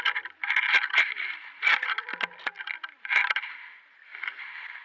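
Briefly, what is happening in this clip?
Underwater camera rig scraping and knocking as it shifts on the sandy seabed.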